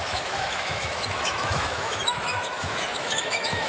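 Basketball being dribbled on a hardwood court, repeated low bounces over the arena crowd's steady noise, with short high sneaker squeaks.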